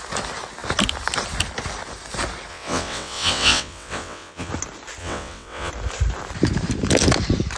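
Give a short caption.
Footsteps of a person hiking in trail-running shoes over a dirt path strewn with dry grass and sticks, in an irregular run of steps.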